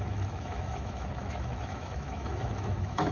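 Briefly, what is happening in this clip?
Sliced mushrooms and onions sizzling and bubbling in a stainless steel pot as they are stirred with a wooden spatula.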